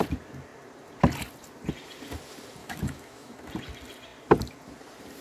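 Rowboat being rowed: the oars knock in their oarlocks with each stroke, a sharp knock about every second.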